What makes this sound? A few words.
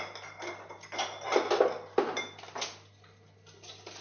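dishes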